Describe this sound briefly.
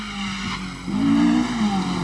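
Rally car engines revving hard on gravel stages, the pitch climbing and dropping again and again through the gears.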